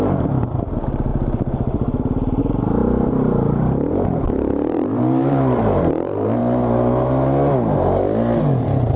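KTM enduro dirt bike engine revving up and down over and over as the bike is ridden through deep mud ruts, then settling into a steadier note near the end.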